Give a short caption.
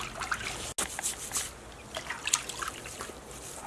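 Steel-wool scourer scrubbing the skin of a pig's trotter, in repeated uneven strokes, with water trickling and sloshing in a steel basin as the trotter is dipped and lifted.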